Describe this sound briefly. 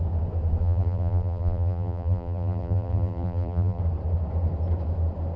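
Heavy diesel earthmoving machinery running steadily under work.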